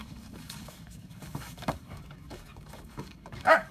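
Dogs playing on a wooden deck, their claws and paws giving light scattered clicks, then two short, loud dog barks close together near the end: a warning to the playing dogs to keep their distance.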